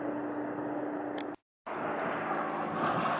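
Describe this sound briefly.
Cessna 172M Skyhawk's four-cylinder Lycoming engine and propeller running steadily through a touch-and-go, with a steady hum over a broad drone.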